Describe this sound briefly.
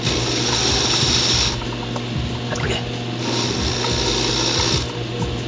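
Homemade concrete-bed metal lathe running with a steady motor hum while an indexable carbide tool turns down a spinning aluminium plate.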